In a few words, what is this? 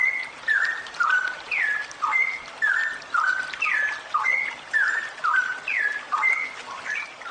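straw-headed bulbul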